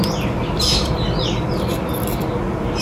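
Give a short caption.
Small birds chirping in quick runs of short, falling notes, again and again.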